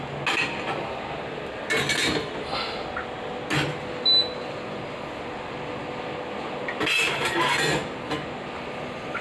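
Stainless steel vessels and the wire rack of a dishwasher clinking and clattering as they are handled, in several short bursts.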